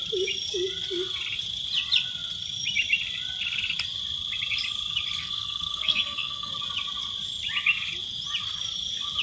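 Small birds chirping in scattered short calls over a steady, high-pitched drone of insects.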